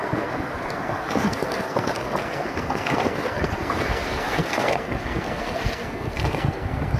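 River water lapping and splashing irregularly against a drifting raft, with wind on the microphone.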